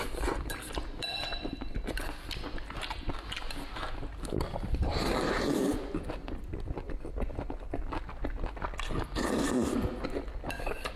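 Close-up eating sounds: wet chewing and lip smacking, with chopsticks clinking against the bowl. Two louder slurps of wide noodles come about five seconds in and again about nine seconds in.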